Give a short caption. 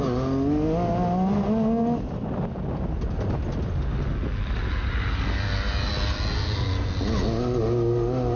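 Racing UTV engine revving hard, its pitch rising and falling constantly as the machine drives over rough trail.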